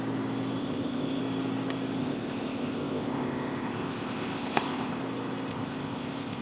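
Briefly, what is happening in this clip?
Steady electrical hum of reef-tank pumps and filtration running, over an even hiss.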